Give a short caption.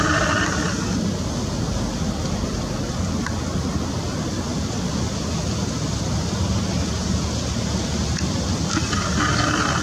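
Steady low outdoor rumble and hiss, with a few faint clicks.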